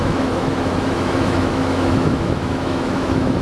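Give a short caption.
A minibus running, heard from inside the cabin: a steady engine drone holding one pitch, with road and wind noise beneath it.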